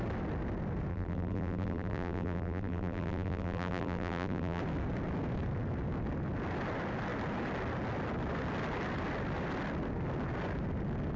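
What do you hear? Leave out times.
Loud, steady wind rush and buffeting over the onboard camera's microphone on a Masterline Preacherman 100-inch RC glider in flight, swelling now and then in gusts. No motor is heard, so the glider is gliding.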